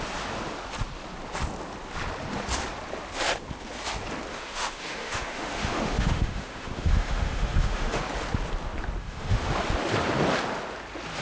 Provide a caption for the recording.
Ambient sounds of sea and people and amusements at Herne Bay, Kent, UK in the last week of July 2021. Things were probably a little quieter than usual because of coronavirus even if the official lockdown ended a week or so earlier.